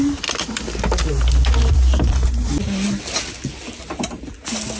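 Scattered sharp clicks and light knocks over a low rumble.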